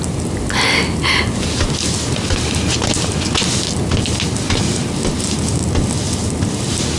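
Soft footsteps with the rustle of long dresses: a scatter of light, irregular taps.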